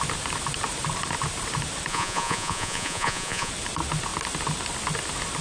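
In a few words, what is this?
tennis ball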